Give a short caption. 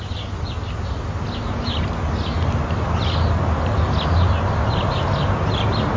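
Birds chirping in short, irregular calls over a steady outdoor background noise.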